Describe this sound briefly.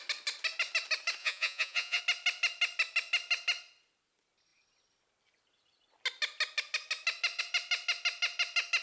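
Cooper's Hawk giving its loud, piercing 'kac-kac-kac' call.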